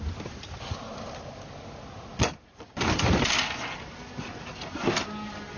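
Plastic engine cover (doghouse) of a van being unclipped and lifted out: a few sharp clicks as the clips are undone, a loud knock about two seconds in, then scraping and rustling as the cover is worked loose, with another knock near the end.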